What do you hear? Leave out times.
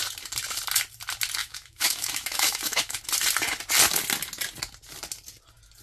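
A Pokémon trading-card booster pack's foil wrapper being torn open and crinkled by hand.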